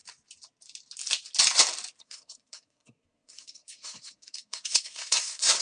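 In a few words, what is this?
card pack wrapper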